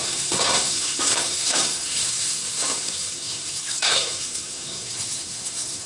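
Moringa leaves being stirred with peanut powder in a frying pan: a utensil scraping and clinking against the pan in irregular strokes, the sharpest knock about three and a half seconds in, over a faint sizzle, the stirring dying down in the last couple of seconds.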